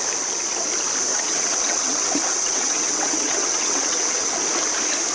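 Shallow, fast river riffle rushing steadily over stones, heard close to the water surface, with an even high hiss.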